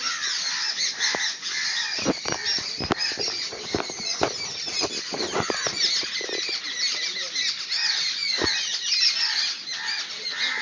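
Crows cawing and squawking harshly while mobbing an owl, over constant high twittering. A quick run of sharp knocks comes in the first half, and one more follows near the three-quarter mark.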